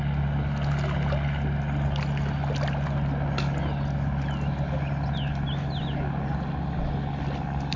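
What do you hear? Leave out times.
A small boat motor running at a steady pitch, a droning hum that does not change.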